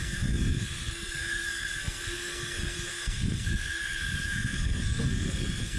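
Wind buffeting the microphone on an open boat at sea, a gusty low rumble that swells and drops, over a steady high-pitched whine.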